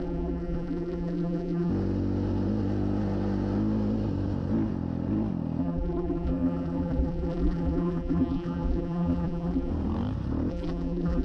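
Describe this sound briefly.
Dirt bike engine running under load as it is ridden, its pitch rising and falling with the throttle.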